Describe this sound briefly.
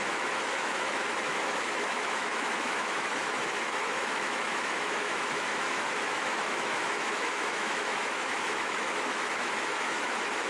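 Steady, even rushing noise with no stag roars or other animal calls.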